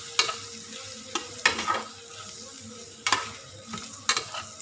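Raw rice frying with pandan leaf in a small stainless-steel saucepan, stirred with a metal spatula: the grains sizzle and rustle. The spatula knocks and scrapes against the pan several times.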